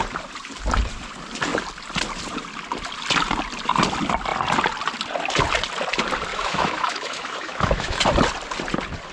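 Footsteps on creek-bed rocks and gravel, with dry branches and brush crackling and rustling as someone pushes through thick willows. A small creek trickles underneath.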